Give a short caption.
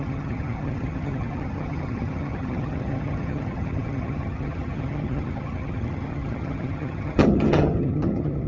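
Autocar Xpeditor front-loader garbage truck running steadily.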